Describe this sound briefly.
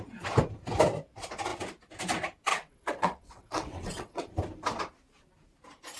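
Dishes, cups and cutlery knocking and clinking as a dishwasher is unloaded.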